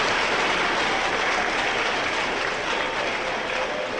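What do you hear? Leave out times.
Live concert recording: audience applause and crowd noise fading steadily away.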